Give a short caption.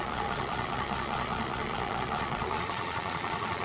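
Hitachi hydraulic excavator's diesel engine running steadily at idle, with a hiss and a constant thin high whine over it.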